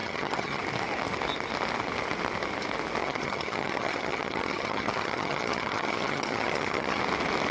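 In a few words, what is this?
rain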